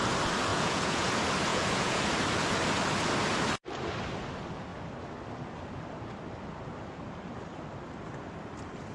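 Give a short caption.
Loud, steady rush of a fast mountain river.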